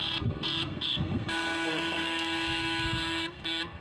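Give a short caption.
Backpack electric-fishing rig buzzing with a steady electric tone as its probe sends current into the paddy water to stun swamp eels: three short bursts.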